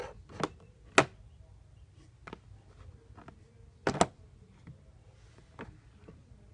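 Handling noise: scattered clicks and knocks of things being moved about, with a sharp click about a second in and a louder double knock about four seconds in.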